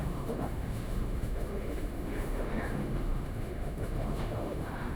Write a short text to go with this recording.
Walking in the hospital, (Sound and Taiwan -Taiwan SoundMap project/SoundMap20121129-6), Binaural recordings, Sony PCM D50 + Soundman OKM II